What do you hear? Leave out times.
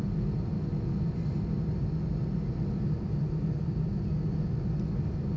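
Airbus A320 cabin noise on the ground: the jet engines idling with a steady low rumble and a thin, steady whine.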